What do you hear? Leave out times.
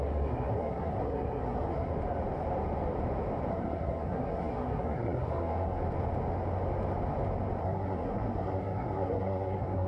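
Cessna 172's piston engine and propeller running steadily, throttled back during the landing flare, with wind noise, heard from inside the cabin.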